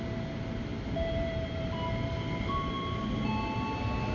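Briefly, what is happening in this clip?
JR 205 series KRL electric commuter train rolling past along the platform.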